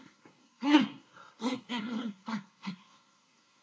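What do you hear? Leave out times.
A man making wild, wordless vocal noises in short rapid bursts, playing at being crazy.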